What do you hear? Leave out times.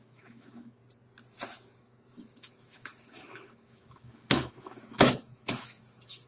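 The nylon shell of a quilted winter parka rustles as the press-stud snaps down its front are pulled open. There are a few sharp pops.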